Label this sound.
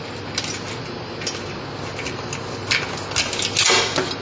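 tyre patch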